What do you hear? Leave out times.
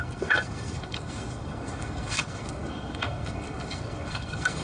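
Four short, sharp clicks and knocks from handling a wood-glue squeeze bottle and wooden picture-frame pieces.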